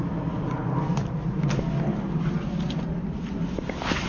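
Footsteps on a dirt path and rocks, with scattered knocks and a brief scuffing rustle about three and a half seconds in, over a steady low rumble.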